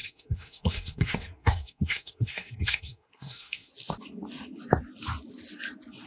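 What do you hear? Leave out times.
Wooden spoon mashing steamed potato chunks in a ceramic bowl: a run of irregular scrapes and knocks of wood against the bowl as the soft potato is pressed down.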